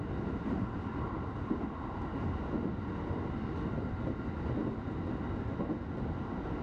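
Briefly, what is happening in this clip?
Hachiko Line electric commuter train running between stations, heard from inside the carriage: a steady rumble of wheels on the rails.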